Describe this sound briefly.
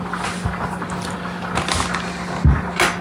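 A plastic spatula stirring and scraping creamed corn in a plastic chopper container.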